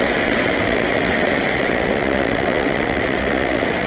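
Fast mountain river rushing steadily: a constant, even wash of turbulent water in flood.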